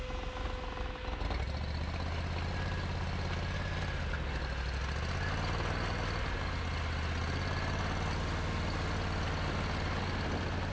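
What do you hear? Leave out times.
Argo Aurora 8x8 950 amphibious ATV on half tracks driving through mud, its engine running steadily with the revs rising and falling.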